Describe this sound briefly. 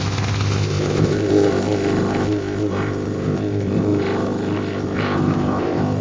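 Seven-cylinder 800 cc radial engine (VM R7-800) of a giant-scale RC Stearman PT-17 biplane in flight, with propeller noise. Its pitch rises and falls several times as the throttle changes through aerobatic manoeuvres.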